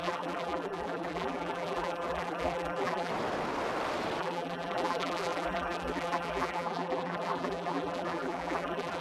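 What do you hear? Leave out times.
Loud, steady rush of airflow over a hang glider in flight, buffeting the microphone of a camera fixed to the wing.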